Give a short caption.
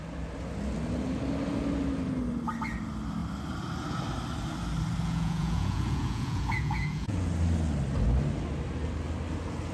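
Heavy trucks, a Scania tractor unit hauling a box trailer among them, pulling away with their diesel engines revving up and down.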